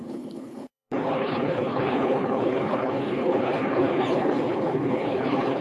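Boeing 737 airliner's jet engines as it flies overhead: a steady, loud rushing hum. It cuts in suddenly about a second in, after a brief gap of silence. Before the gap a fainter jet sound is heard.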